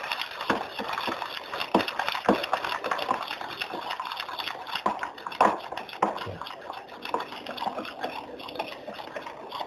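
A spoon stirring and scraping a slime mixture of glue, boric-acid water and detergent in a plastic tub, with irregular clicks and knocks of the spoon against the tub.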